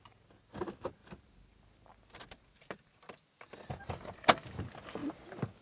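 Scattered clicks and rustles of a person moving in a car's driver seat and opening the door to get out, with one sharp latch click about four and a half seconds in.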